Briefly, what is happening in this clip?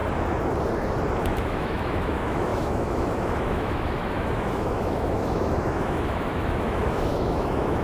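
Steady rushing roar of river water pouring through a dam's sluice gates, unbroken and even throughout.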